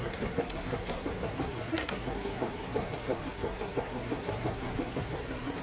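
Steady low room rumble with a few faint light clicks from trading cards and their packaging being handled.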